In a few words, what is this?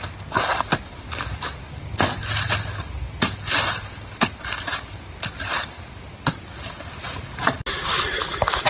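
hand tool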